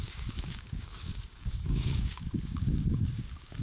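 A black-and-tan dog rolling and shifting in dry grass while a hand rubs it, giving low, uneven rustling and shuffling close to the microphone.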